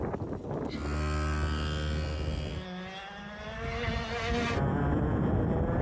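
Racing go-kart engine, first running at a steady pitch, then revving with rising pitch from about two and a half seconds in.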